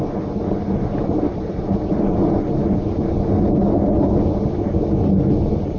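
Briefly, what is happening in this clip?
A long roll of thunder.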